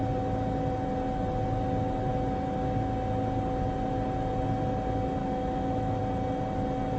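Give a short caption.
Steady hiss with a constant hum at a few fixed pitches, unchanging throughout; no rising or falling engine note is heard.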